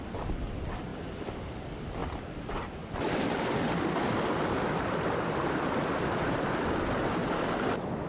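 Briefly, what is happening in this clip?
Steady rush of flowing river water close to the microphone.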